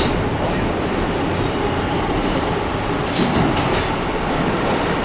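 Inside an R160A-2 subway car running on the line: a steady rumble of wheels and running gear on the rails, with a few sharp clicks and short high squeaks from the wheels about three and a half and four seconds in.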